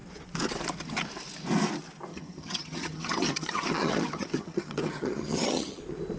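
Heifers jostling in a metal cattle crush, with irregular knocks, clicks and rustling against the rails. The loudest knock comes about three and a half seconds in, and a short breathy rush comes near the end.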